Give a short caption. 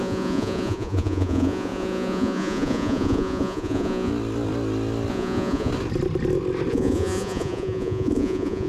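Enduro dirt bike engine revving up and down over and over as the bike picks its way along a rough, rooty trail.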